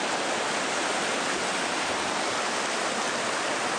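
Loud, steady rush of whitewater rapids on a mountain river, a fourth-category rapid where the current pours against a rock face.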